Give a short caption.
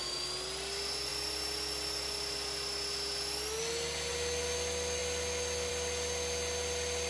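Align T-Rex 500 electric RC helicopter spooling up on the ground.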